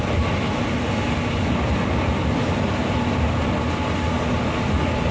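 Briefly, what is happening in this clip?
Steady cabin noise of an intercity bus driving at speed on a wet road: a constant engine drone with an even hum, under the hiss of tyres on wet tarmac.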